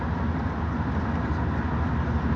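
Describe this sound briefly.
Santiago Metro Line 5 train running along the track, heard from inside the driver's cab: steady rolling and traction-motor noise with a steady whine.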